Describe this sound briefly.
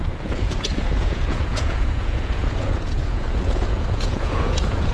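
Wind buffeting the microphone while riding an electric mountain bike, with steady tyre noise and many small ticks and rattles from the bike over the trail.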